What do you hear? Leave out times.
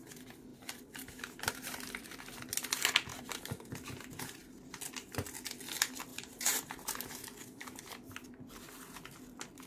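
Packaging crinkling and rustling in irregular bursts as it is carefully unwrapped by hand from around a coin's blister pack.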